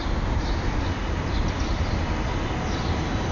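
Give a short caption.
Wind buffeting the microphone as a steady low rumble.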